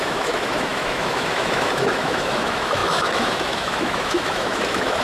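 Calm sea washing gently against the rocks: a steady soft water wash, with a few faint clicks.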